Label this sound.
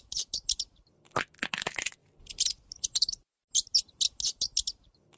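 squirrel chewing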